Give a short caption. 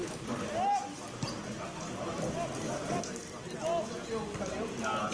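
Voices on a football ground, with players calling out across the pitch and spectators talking nearby, over a steady patter of rain.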